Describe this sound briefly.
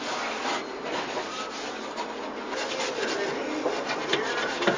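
Hand sanding of a car trunk's sheet-metal floor with an abrasive pad.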